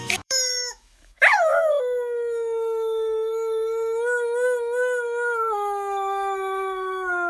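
Husky howling: after a brief higher call, one long held note that slides down at the start, stays steady for several seconds, then drops lower near the end.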